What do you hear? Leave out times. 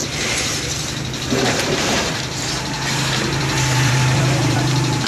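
Workbench handling noises as a small circuit board and a mixer's metal chassis are picked up and moved: several sharp clicks and knocks.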